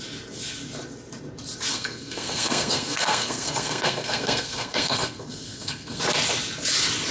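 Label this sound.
paper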